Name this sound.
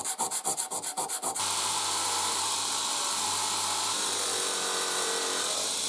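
sanding and grinding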